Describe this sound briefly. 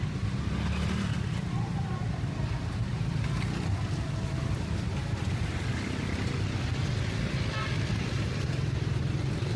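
Street traffic ambience: a steady rumble of passing road vehicles.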